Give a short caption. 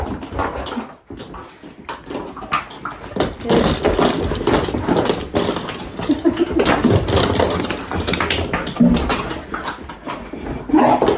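Dogs vocalising, a bark and whines among them, as they play, with plastic balls knocking and clattering about the carpet throughout.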